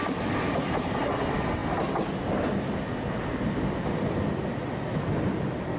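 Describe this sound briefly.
Hull Trains Class 802 'Paragon' bi-mode train pulling out past the station, its running gear rumbling continuously under several steady high-pitched tones.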